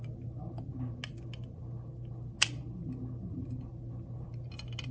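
Light clicks and taps from handling a pair of eyeglasses, their thin metal temple arms folding at the hinges and the frame knocking against the fingers. One sharper click comes about halfway through and a quick run of clicks near the end, over a steady low hum.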